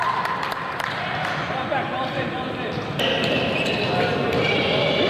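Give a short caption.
Basketball game in a gym: the ball bouncing on the court floor, sneakers squeaking and players' indistinct voices.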